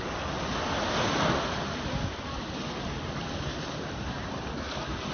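Ocean surf washing onto a sandy beach as a steady rush, with one wave swelling loudest about a second in.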